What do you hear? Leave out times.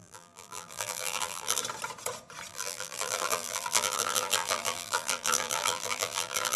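Wire whisk beating raw egg whites in a stainless steel bowl by hand, a fast continuous clatter of the wires against the metal.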